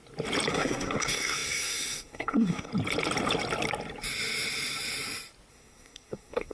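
Scuba diver breathing through a regulator underwater: a rush of breath and bubbles for about five seconds, broken briefly once, then scattered small clicks and pops.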